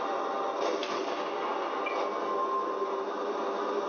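Simulated tank engine idling steadily, played through the RC model's sound module and small speaker, with a short metallic clank about a second in.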